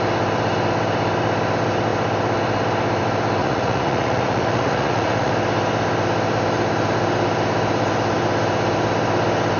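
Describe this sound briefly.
A steady mechanical hum with a faint regular pulse, like an engine or motor running at a constant idle, unchanged throughout.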